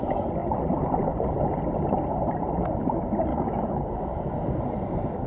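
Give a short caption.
Scuba regulator breathing heard underwater.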